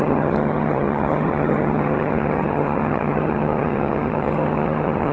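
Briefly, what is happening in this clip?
A large rockslide coming down a mountainside.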